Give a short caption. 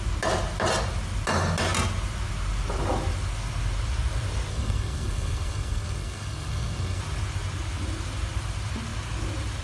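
A metal spatula scrapes and knocks against a metal wok in quick, irregular strokes as pork is stir-fried, over the steady sizzle of frying oil.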